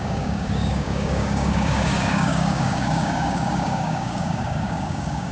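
A motor vehicle's engine passing on the road: a steady low hum that swells about two seconds in and then slowly fades.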